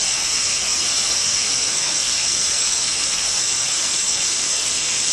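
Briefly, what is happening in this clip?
Waterjet cutter's high-pressure jet hissing steadily as it cuts through a rusty steel box-section tube.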